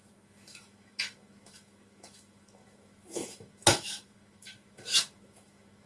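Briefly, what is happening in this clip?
Metal spoon clinking and scraping on a stainless steel plate of fried rice, with close-miked chewing between strokes. The clinks come irregularly.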